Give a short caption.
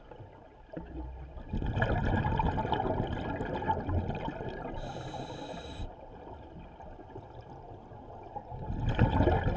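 Scuba diver breathing through a regulator underwater.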